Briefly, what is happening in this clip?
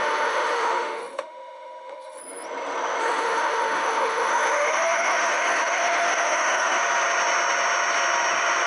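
Metal lathe's electric motor and spindle, run through a frequency inverter from a homemade joystick.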